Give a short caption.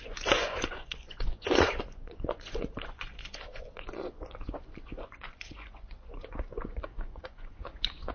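Close-miked chewing and biting of braised octopus: irregular wet, sticky mouth clicks and smacks, with a few louder sucking bites scattered through.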